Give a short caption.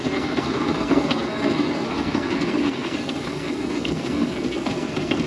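Water running steadily through an RV water heater and its lines with the hot tap open, a little trapped air still coming through as the tank is purged after a check valve replacement.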